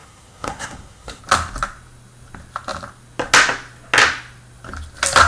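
A small metal screwdriver prying batteries out of the Scribbler 2 robot's plastic battery holder: a series of separate sharp clicks and snaps, the loudest a little past the middle and near the end.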